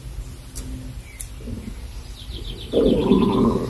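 A faint bird chirping in the background, a quick run of short high notes near the end, over a low steady hum. A louder low rustle comes in the last second.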